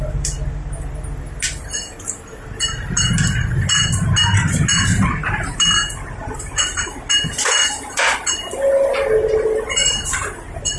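Inside a train carriage: a low hum that fades out about two seconds in, then irregular light clinks and clicks, with a couple of louder knocks just past the middle.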